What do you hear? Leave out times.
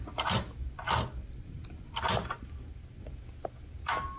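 1976 Smith Corona Super-G manual typewriter's mechanism worked by hand.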